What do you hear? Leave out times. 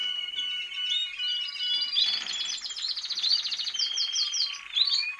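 Timbrado español canaries singing in a dense, overlapping chorus of rapid trills and rolls mixed with longer held notes, carrying on without a break.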